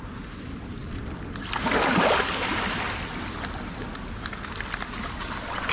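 Water splashing and gurgling, with a sharp surge about one and a half seconds in and a second, smaller swell near the end, over a steady thin high-pitched hum.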